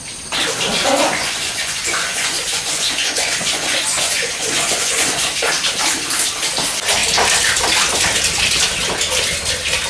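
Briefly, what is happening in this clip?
Running water.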